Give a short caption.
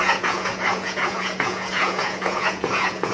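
Wooden spatula stirring thick, hot mango pulp in a pan: rhythmic wet scraping strokes.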